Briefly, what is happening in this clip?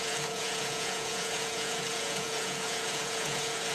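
Drill press running a hole saw through steel plate.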